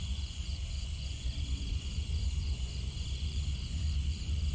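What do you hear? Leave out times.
Night insects such as crickets chirping in a steady, pulsing chorus, over a steady low rumble.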